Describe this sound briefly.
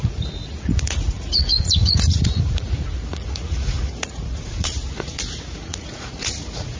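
Small wood campfire crackling with frequent sharp pops, while a small bird chirps a few times.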